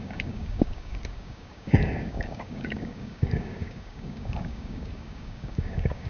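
Muffled underwater sound picked up through a camera's waterproof housing: a constant low rumble of moving water with a few gurgling surges and scattered sharp knocks and clicks.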